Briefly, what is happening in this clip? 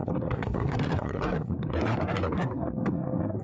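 Wind buffeting a phone's microphone in a loud, steady rumble, with irregular footsteps crunching on stony ground.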